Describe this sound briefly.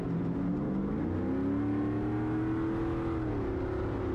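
Stadium Super Truck's V8 engine running hard under race conditions. Its pitch drops and climbs back several times as the driver lifts and gets back on the throttle.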